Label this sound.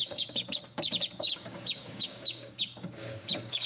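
duckling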